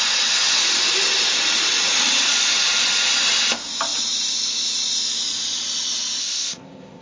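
CNC plasma table torch cutting steel plate: a loud, steady hiss that starts suddenly, changes tone with a click about three and a half seconds in, and cuts off abruptly near the end.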